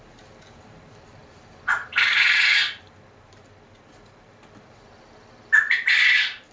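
Male quail calling twice, about four seconds apart: each call is a short note followed by a longer, harsh one.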